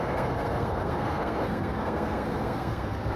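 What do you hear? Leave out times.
Hankyu electric commuter train running along the line, heard from inside the front car: a steady rumble of wheels on rail mixed with motor noise.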